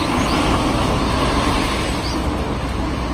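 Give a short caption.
Distant road traffic.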